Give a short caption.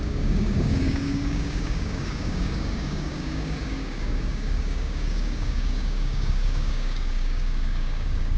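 Street traffic on a wet, slushy road.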